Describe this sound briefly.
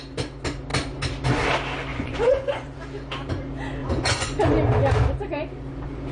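Drink-making clatter behind a coffee-stand counter.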